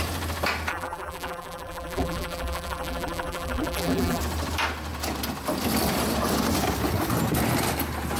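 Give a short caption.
Autocar ACX garbage truck with a Heil Rapid Rail automated side-loader arm working a cart.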